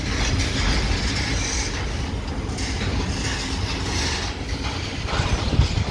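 Container freight train wagons rolling past, their wheels on the rails making a steady rumble.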